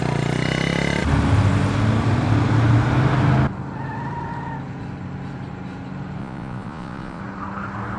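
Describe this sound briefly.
A motorcycle engine running and revving as the bike pulls away.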